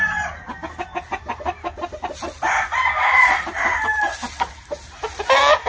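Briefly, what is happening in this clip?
Gamecocks crowing several times, one after another.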